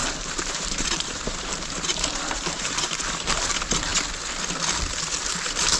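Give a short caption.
Mountain bike riding over a rough ochre-clay dirt track: tyres rolling with a steady hiss and many small clicks and crackles from grit and clumps of clay.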